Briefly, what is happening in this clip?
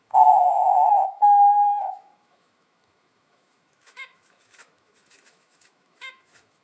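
Diamond dove calling.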